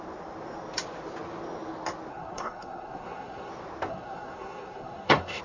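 Freshly poured sand-casting mould ticking and crackling while the flame burns at its pour hole: about five sharp, irregular clicks, the loudest a knock a little over five seconds in, over a low steady hum.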